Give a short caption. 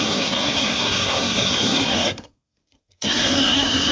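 20V cordless drill spinning a 40 mm metal hole saw into a wooden board under pressure, the cut hot enough to smoke a little.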